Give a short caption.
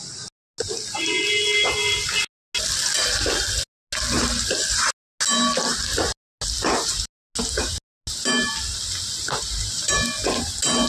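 Chopped onion and green chilli sizzling in oil in a non-stick kadhai, with a metal slotted spatula stirring and clicking against the pan. The sound drops out for short moments several times.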